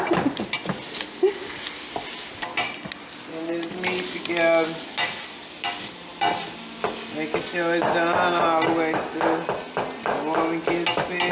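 A spoon stirring and scraping ground beef in a stainless steel pot on the stove, with repeated clinks of the spoon against the metal over the sizzle of the frying meat.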